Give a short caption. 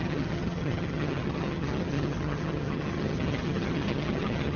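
Loaded freight cars of a manifest train rolling past, steel wheels clacking steadily over the rail joints under a loud rumble.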